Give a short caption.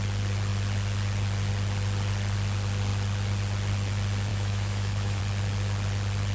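Steady electrical hum, strongest low near 100 Hz with a weaker overtone above it, under a loud, even hiss that does not change.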